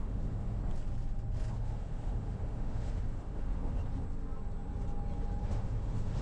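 City bus driving, heard from inside the cabin: a steady low engine and road rumble, with a faint whine about halfway through and a few light rattles.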